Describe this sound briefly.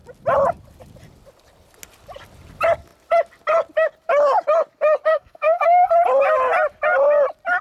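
A pack of beagles giving tongue in quick, short yelping barks, several dogs at once, as they work a rabbit's scent trail.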